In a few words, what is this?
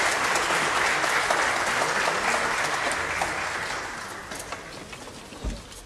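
applause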